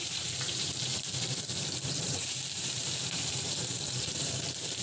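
Chopped onion and whole spices (bay leaf, cinnamon, star anise) frying in hot oil in a pan: a steady sizzle with small crackles.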